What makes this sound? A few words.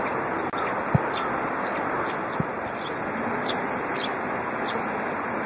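bird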